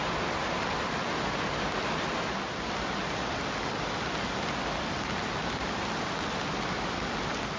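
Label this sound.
river weir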